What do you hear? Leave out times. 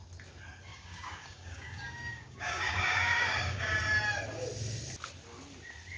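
A rooster crowing.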